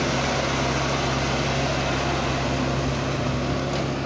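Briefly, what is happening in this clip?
JCB 3DX backhoe loader's diesel engine running steadily while it works.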